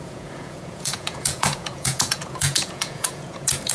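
Brayer rolling back and forth through tacky paint on a gel printing plate, making a string of sharp, irregular sticky clicks that begin about a second in.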